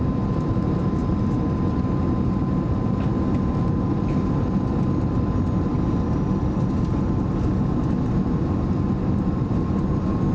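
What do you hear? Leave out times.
Steady in-cabin noise of an Airbus A330 on final approach, heard from a window seat beside the wing-mounted turbofan engine: engine and airflow noise, deep and even, with a faint steady whine above it.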